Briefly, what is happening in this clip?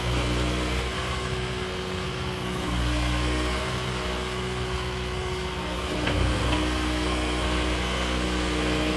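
Kubota KX080-4 excavator's diesel engine running while its hydraulics work a timber grab.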